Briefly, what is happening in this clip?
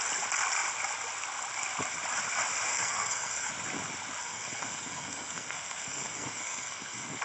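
Pool water splashing and churning under a swimmer's front crawl arm strokes and kick.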